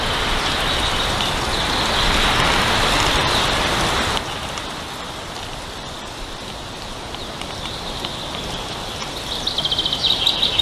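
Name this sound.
bird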